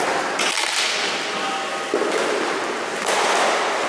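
Sharp cracks of ball-hockey sticks and a plastic ball in a gymnasium: a quick cluster of clacks a little under a second in, the loudest, then single cracks at about two seconds and about three and a quarter seconds.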